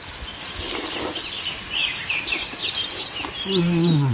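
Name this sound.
birds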